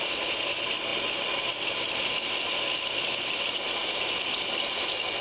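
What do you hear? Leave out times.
Open-bowl oil centrifuge with a feed-cone bowl running steadily at speed while oil is fed into its cone: an even, unchanging mechanical running noise.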